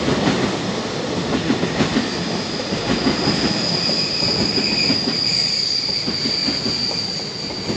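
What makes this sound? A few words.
freight train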